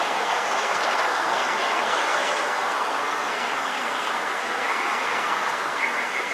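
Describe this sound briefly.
Outdoor ambience: a broad rushing noise that slowly fades.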